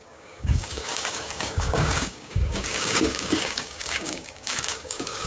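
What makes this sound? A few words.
bubble wrap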